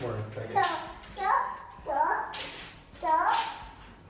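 A toddler's voice: about four short, high-pitched calls or babbled words.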